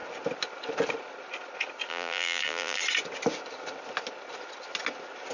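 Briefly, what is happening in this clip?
Scattered clicks, clinks and scrapes of flat-pack bookcase assembly: particleboard panels being handled and set against each other, and small metal screws and fittings jangling, with quiet stretches between.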